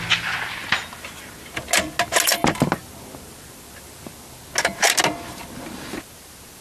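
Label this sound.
rifle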